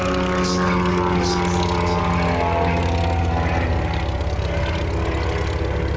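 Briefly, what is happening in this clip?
Bellanca Super Decathlon's four-cylinder Lycoming engine and propeller running in a close pass.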